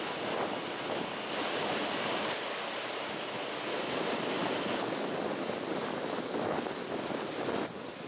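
Sea water rushing and splashing along the hull of a motor yacht under way, with wind buffeting the microphone in gusts.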